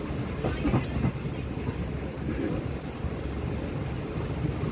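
Passenger train running along the tracks, heard from inside the coach: a steady low rumble of wheels on rails, with a few knocks about half a second in.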